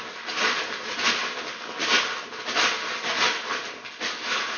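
Plastic K'nex pieces being handled and sorted through: a run of short rustling, clattering handling noises, about one every half second to second.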